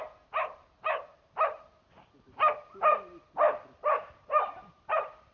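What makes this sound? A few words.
dog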